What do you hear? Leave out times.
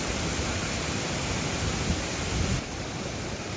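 Waterfall cascading over rocks: a steady rush of falling water.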